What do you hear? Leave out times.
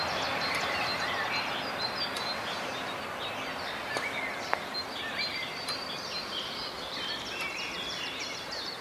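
A DB class 650 diesel railcar dying away into the distance.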